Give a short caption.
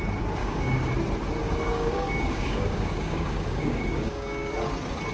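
Tipper semi-trailer dumping sand: the truck's diesel engine runs under a steady rumble while a warning beeper sounds short high beeps at a steady rate.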